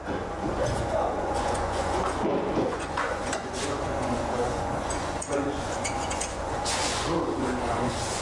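Small metal clinks and clicks of a wrench working the locknut on a turbocharger actuator's adjusting rod, over a steady low hum and some muffled voices.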